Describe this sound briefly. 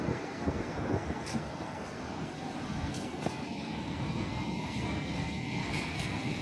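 Semi truck towing a loaded flatbed trailer driving past at road speed.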